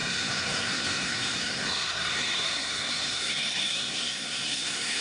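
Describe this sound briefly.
Bandsaw running and cutting through a wooden pen blank held in a sliding jig: a loud, steady sawing noise that starts suddenly.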